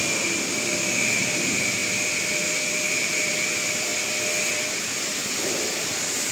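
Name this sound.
screen printer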